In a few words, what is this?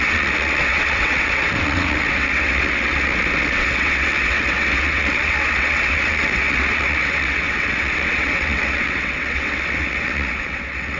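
motorcycle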